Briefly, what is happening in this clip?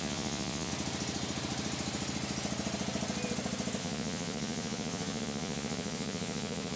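Small ferry boat's engine running steadily under way, with a fast, even chugging pulse.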